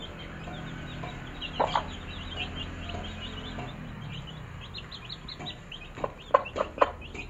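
Chicks peeping constantly in short high notes while feeding, with the mother hen clucking a few times, once about a second in and in a quick cluster near the end.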